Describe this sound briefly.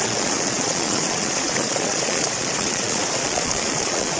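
Shallow river rushing and splashing over boulders in small cascades: a steady, unbroken rush of water.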